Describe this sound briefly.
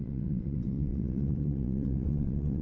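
Airbus A320 jet engine and airframe noise heard from inside the passenger cabin.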